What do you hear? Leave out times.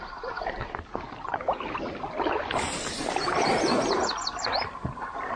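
Creek ambience: water gurgling with small rustles and clicks.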